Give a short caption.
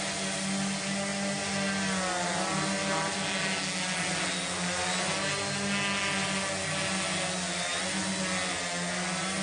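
ZD850 hexacopter hovering, its six electric motors and propellers giving a steady loud buzz with a strong low hum and overtones that waver up and down in pitch.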